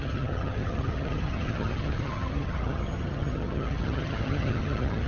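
Busy city street traffic: a steady, even rumble of buses and cars running past, with no single event standing out.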